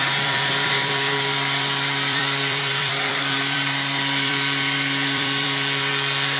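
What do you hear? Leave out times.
Arena crowd cheering just after a home-team goal, with a steady low goal horn held throughout.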